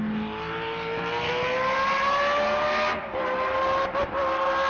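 Racing car engine accelerating, its pitch climbing steadily, with brief dips about two and a half and three and a half seconds in.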